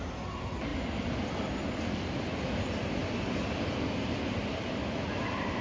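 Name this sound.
bumper car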